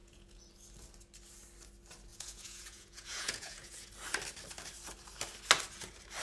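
A strip of thin card being folded and creased by hand to form a gluing tab: soft rustling and crinkling of the card, with a few sharp crackles in the second half.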